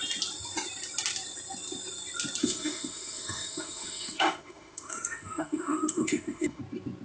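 Cooking oil heating in a metal kadhai on a gas stove, faintly crackling and ticking as leftover spice bits and traces of moisture start to fry. A single sharp click comes about halfway through.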